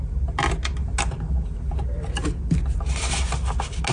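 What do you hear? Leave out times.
Small scattered clicks, taps and brief rustles of hands handling a cardstock paper box and a plastic glue bottle while gluing, with one sharper click late on, over a low steady hum.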